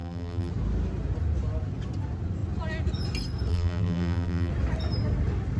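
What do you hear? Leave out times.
Busy street ambience: a steady low rumble of traffic and crowd with indistinct voices, broken by short high-pitched horn toots.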